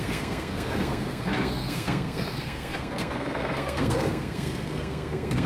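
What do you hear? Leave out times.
Forklift engine running steadily, with several sharp knocks and clunks.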